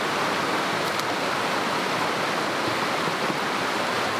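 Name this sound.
stream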